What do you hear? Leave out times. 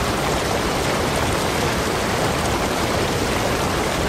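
Steady rushing noise of running water.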